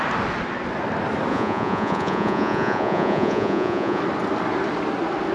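Steady road noise of traffic passing on the bridge, swelling about halfway through as a vehicle goes by.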